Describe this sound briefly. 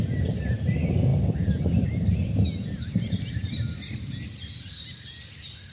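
Outdoor evening ambience: a low rumbling background noise that swells and fades.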